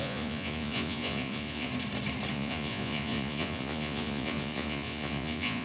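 Tahitian drum ensemble playing a fast ote'a rhythm: rapid, even strokes on wooden slit drums over a steady bass drum beat. It cuts off sharply at the end of the number.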